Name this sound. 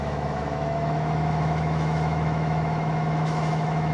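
boat engine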